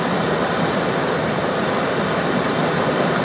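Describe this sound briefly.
Steady rushing of river water, an even roar with no breaks.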